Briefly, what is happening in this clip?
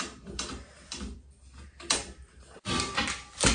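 Clicks and knocks of a white rack frame's rails being handled and fitted together: scattered sharp taps.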